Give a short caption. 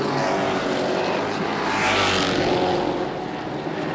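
Pro truck race engines running hard around the oval, several at once, their pitch rising and falling as trucks pass. The sound swells several times as trucks come by.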